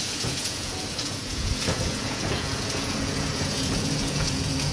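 Sliced eggplant, onion and king trumpet mushroom sizzling steadily in hot oil in a stainless steel wok, with a couple of faint knocks.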